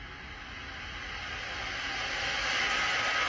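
A rushing, hiss-like noise that swells steadily louder throughout, a rising build-up.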